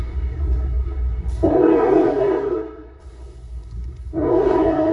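CSX freight diesel locomotive's air horn sounding two chord blasts, the first about one and a half seconds in, the second near the end, over the low rumble of the approaching train.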